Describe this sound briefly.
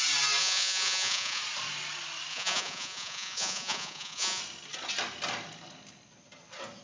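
Angle grinder cutting steel plate, a loud steady grinding.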